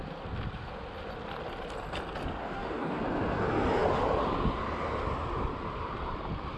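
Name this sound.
bicycle riding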